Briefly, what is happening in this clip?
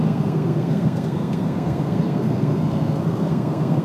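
Steady airliner cabin noise in cruise flight.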